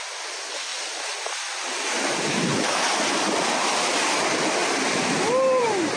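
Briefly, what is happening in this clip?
Surf breaking and washing over rocks, with wind on the microphone.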